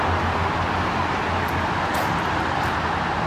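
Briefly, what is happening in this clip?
Steady outdoor background noise, a traffic-like drone.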